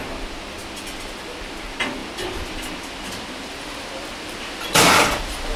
Gorzów Wlkp Zamoście ul.Wawrzyniaka, Gorzów Wielkopolski, Polska - Railway station and scrap metal purchase.
Old railway station on the south side of the Warta river. There is the scrap metal purchase next to it. The recording comes from a sound walk around the Zawarcie district. Sound captured with ZOOM H1.
lubuskie, RP, 13 August, 13:05